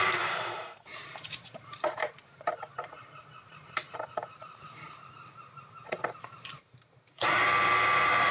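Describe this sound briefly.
Mini metal lathe running, a steady whine from its motor and drive while a carbide turning tool takes down the diameter of a stainless-steel threaded rod.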